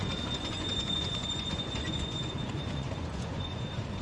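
Miniature live steam train, a small steam locomotive and its passenger carriages on 7¼-inch gauge track, rolling past close by. Its wheels make a steady rumble with scattered clicks, and a thin high squeal runs until about three seconds in.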